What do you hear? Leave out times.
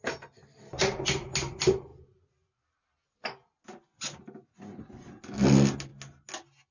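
Wooden boards being handled.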